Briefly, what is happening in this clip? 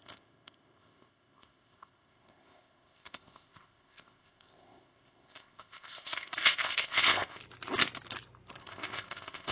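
A foil trading-card pack wrapper being torn open and crinkled.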